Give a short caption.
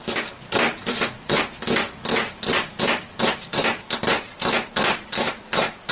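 Kitchen knife chopping a green onion on a stainless steel cutting board.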